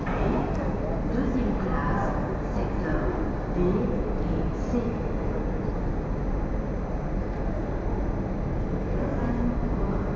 Train departure/arrival annoucement, said by the pre-recorded official voice of the SBB (Swiss national railway company) in the French-speaking part of Switzerland.